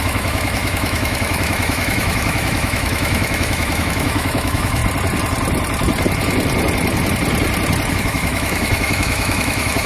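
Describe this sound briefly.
Boat engine running steadily, heard from on board, with a steady high whine over the rumble.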